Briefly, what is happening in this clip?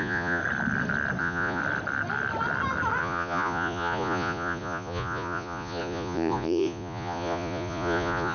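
A chorus of frogs calling.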